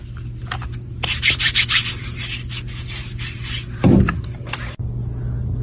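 A trigger spray bottle spritzing onto a palm, then hands rubbing together in a run of short strokes. A single dull thump comes about three and a half seconds in, over a steady low hum.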